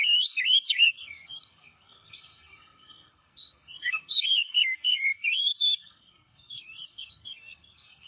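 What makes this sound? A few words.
magpie-robin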